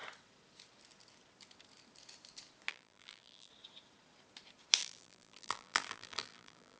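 Scattered light clicks and taps from handling a mechanical lead holder and its small plastic lead tubes while its lead is being swapped, about eight in all, the sharpest a little after four and a half and five and a half seconds in.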